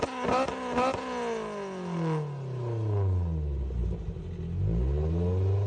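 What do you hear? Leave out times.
Toyota AE86's exhaust as its engine is free-revved while parked, blipped in quick repeated stabs.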